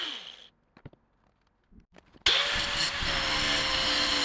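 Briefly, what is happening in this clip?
Angle grinder cutting into a steel axe head: a loud, steady whine with a grinding rasp as the wheel bites the metal.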